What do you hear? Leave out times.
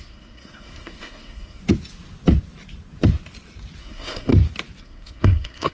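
Short-handled digging spade striking into the ground while digging out wild yam tubers: about a dozen sharp, irregular strikes.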